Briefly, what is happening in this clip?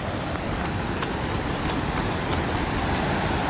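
Muddy floodwater pouring over the edge of a grassy earth bank in a wide cascade.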